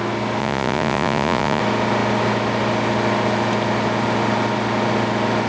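Old circular sawmill's drive running steadily at idle, with no log in the blade. It makes an even mechanical hum with several steady low tones.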